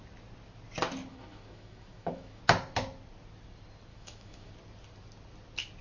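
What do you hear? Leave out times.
Eggs being cracked open into a glass measuring jug of milk: a series of sharp taps and shell cracks, with short quiet gaps between them.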